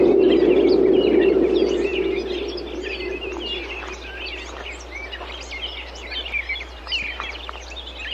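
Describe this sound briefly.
Wind blowing in gusts.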